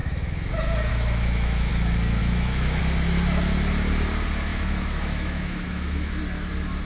金龍湖, Xizhi Dist., New Taipei City - Dogs barking
Early in the morning, At the lake, Dogs barking
Binaural recordings, Sony PCM D50
16 July 2012, 05:53